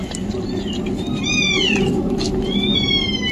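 A kitten meowing twice in high, thin calls: a short arched one about a second in, then a longer one about two and a half seconds in that falls in pitch at its end.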